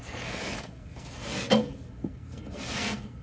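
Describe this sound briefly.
Handling noise.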